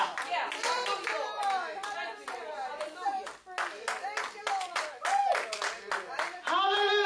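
Repeated hand clapping, with voices calling out over it, and a loud drawn-out vocal cry about six and a half seconds in.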